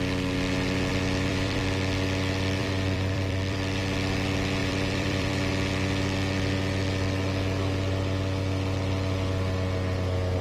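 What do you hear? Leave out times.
Paramotor engine and propeller running steadily in flight, a constant droning note.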